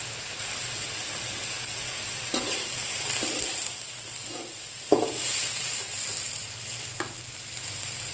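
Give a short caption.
Bean sprouts sizzling in a hot wok while a spatula stirs and tosses them, with irregular scrapes of the spatula against the pan over a steady frying hiss.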